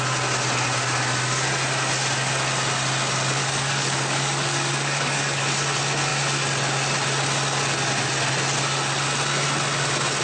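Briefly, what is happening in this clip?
Two-stroke snowmobile engine running at a steady cruising speed, its note holding steady under a constant rushing noise from the ride.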